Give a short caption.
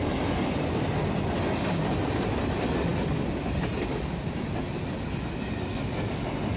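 Freight cars of a long manifest train rolling past close by: a steady rumble of steel wheels on the rails, with a continuous run of clicks as the wheels pass over rail joints, swelling and easing as the cars go by.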